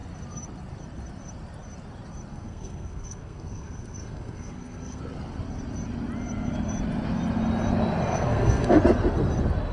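Road traffic on a city street, with a city bus approaching in the near lane and passing close by: its engine grows louder, is loudest about eight to nine seconds in, then fades as it goes past.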